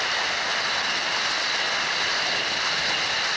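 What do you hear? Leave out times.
Kick scooter rolling along a concrete path, a steady rushing hiss from the wheels on the surface.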